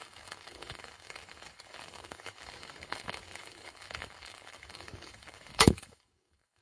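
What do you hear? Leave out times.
Handling noise from a hand-held camera: faint rustling and small crackles.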